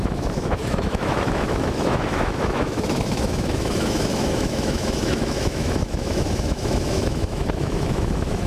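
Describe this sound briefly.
Racing kart engine running hard, its pitch rising and falling as the kart accelerates and slows through the corners, under heavy wind buffeting on the onboard microphone.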